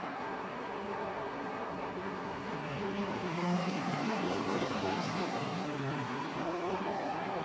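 Motor vehicle engine running over steady road traffic noise, growing louder about three seconds in.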